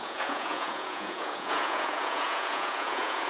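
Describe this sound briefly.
Plastic toy push lawn mower clattering and rattling as a toddler pushes it along, the balls inside its clear dome tumbling as the wheels turn.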